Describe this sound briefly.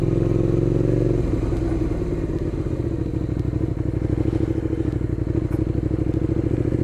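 Suzuki Gladius 400's V-twin engine running at low speed.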